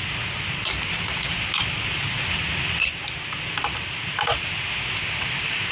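Scattered light metallic clicks and clinks of a plug spanner and screwdriver working the bar nuts and chain-tensioner screw of a petrol chainsaw, as the chain is tightened on the bar.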